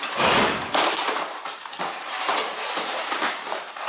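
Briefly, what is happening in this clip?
A cardboard box and its packing tape being cut, ripped and pulled open by hand.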